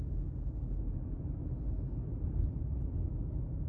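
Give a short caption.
Steady low road and engine noise heard from inside a moving car's cabin.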